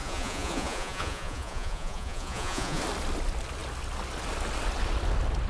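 Wind buffeting the microphone in a steady low rumble, over small bay waves splashing and washing against rock riprap.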